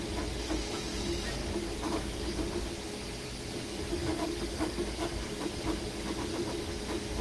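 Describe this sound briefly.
Creality Ender 3 V3 KE 3D printer printing: its stepper motors whir in shifting spurts as the head and bed move, over the steady hiss of its cooling fans.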